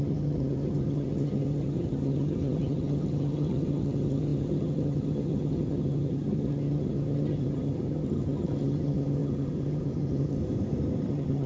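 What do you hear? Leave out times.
Steady cabin noise of a jet airliner in flight, heard from a window seat over the wing: a low, even drone of engines and rushing air, with a faint steady hum on top.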